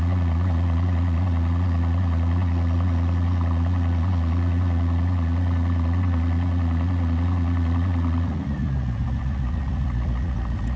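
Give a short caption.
Mercedes-Benz CLS 500 V8 being started. The starter cranks briefly, the engine catches with a loud flare of revs.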